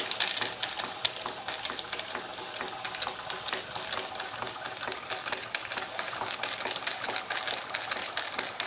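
Stuart model beam engine running on live steam at about 40 psi, freshly overhauled and retimed: a fast, steady ticking clatter of its moving parts over a steady hiss.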